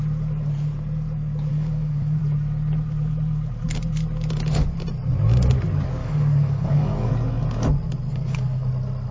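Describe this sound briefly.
Boat outboard motor running at low throttle while the aluminum boat is eased in to a rocky shore.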